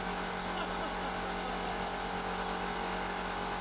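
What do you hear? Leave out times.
Cheap Chinese CUT40 plasma cutter cutting through the steel wall of an argon bottle: a steady arc hiss.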